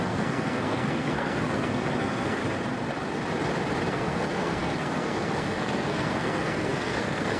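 Open-flame rotational moulding machine running: a row of gas burners firing under the turning water-tank mould, heard as a steady, even rush of noise with no distinct beat.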